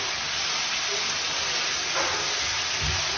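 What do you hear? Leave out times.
Shredded cabbage sizzling in a hot metal pan, with a metal spoon clinking against the pan a few times as it is stirred.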